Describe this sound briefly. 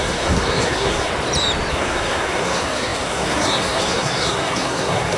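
Outdoor ambience of small birds chirping again and again over a steady background hiss, with a few faint clicks.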